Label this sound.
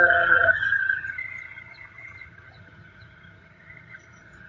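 animal call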